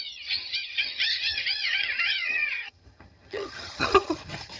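A cat meowing in a rapid string of short rising-and-falling meows, about four a second, for roughly three seconds. Then a noisy stretch of rustling with a few knocks, the loudest a sharp knock about four seconds in.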